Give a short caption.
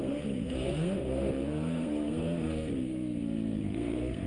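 Motocross bike engine being ridden hard around a dirt track, revving up and dropping back again and again as the rider accelerates and shifts. Heard close up from a camera mounted on the bike, with steady rushing noise underneath.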